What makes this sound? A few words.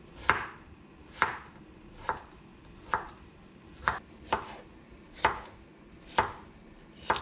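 knife chopping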